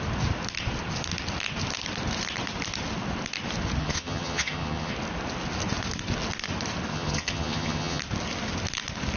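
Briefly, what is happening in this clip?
Bubble wrap being squeezed and twisted between the fingers: frequent sharp pops at an uneven pace over a continuous crinkling of the plastic.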